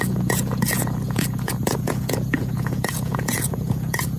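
Metal spoon stirring chopped cucumber and berries in a steel plate: irregular clinks and scrapes of spoon on plate, several a second.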